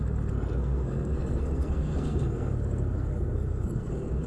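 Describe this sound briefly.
Yamaha Aerox 155 scooter's single-cylinder four-stroke engine running while riding in traffic, its note rising and falling with the throttle. Other traffic engines sound around it.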